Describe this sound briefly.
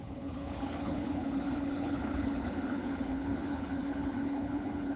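JCB tracked excavator's diesel engine and hydraulics running steadily with a droning whine as it digs and lifts sand.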